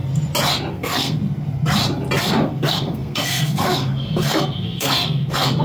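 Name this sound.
spatula scraping pan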